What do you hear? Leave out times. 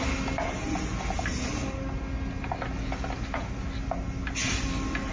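Small hand tools on the pump housing bolts of a Keene P90 pump: light metallic clicks and taps as the housing is tightened up.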